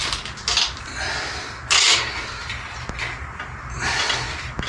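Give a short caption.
Scattered clicks, clinks and knocks of small metal parts and hand tools being handled while the bearing seal, nuts and lock ring are fitted onto a Yamaha Road Star's steering stem.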